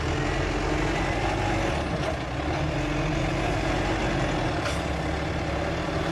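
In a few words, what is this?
tractor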